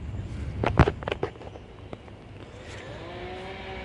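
Hands rustling freshly pulled radishes and their leafy tops over a fabric grow pot of soil, with a few sharp crackles about half a second in. Near the end a faint, steady pitched tone comes in.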